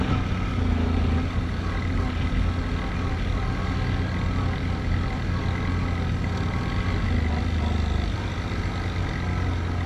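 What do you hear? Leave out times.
Can-Am Outlander ATV engine running steadily while being ridden along a dirt trail, its revs holding fairly even.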